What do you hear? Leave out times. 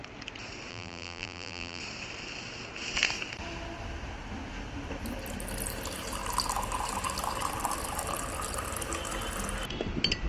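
Plastic sachet crinkling as it is torn open.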